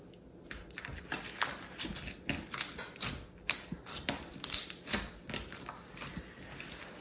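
Clear red slime being squeezed and folded by hand, giving a run of irregular sticky clicks and pops that starts about a second in.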